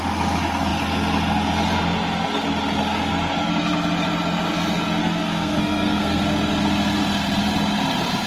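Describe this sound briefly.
Sonalika DI-50 RX tractor's diesel engine running steadily under load as it tills a flooded, muddy paddy field.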